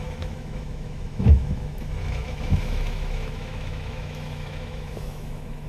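Car engine idling steadily, heard from inside the cabin, with a short low thump about one and a half seconds in.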